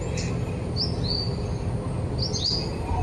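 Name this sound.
bird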